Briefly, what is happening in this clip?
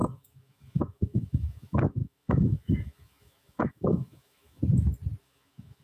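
A string of irregular dull thumps and knocks, about a dozen, some with a sharp click on top: handling noise close to the microphone, with hands bumping the desk or the recording device.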